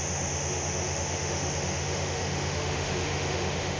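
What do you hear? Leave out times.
Sea Fury T20's piston engine running steadily in flight, heard from inside the cockpit.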